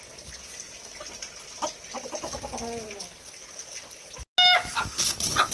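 Chickens mating: a drawn-out, slowly falling chicken call about one and a half seconds in. Later a short squawk and a burst of loud wing-flapping and scuffling as a rooster mounts a hen.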